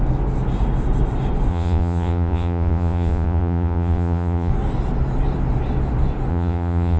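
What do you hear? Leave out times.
Marker pen writing on a whiteboard: a run of short strokes as words are written out, over a steady low hum.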